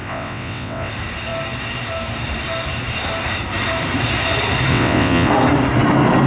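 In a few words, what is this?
train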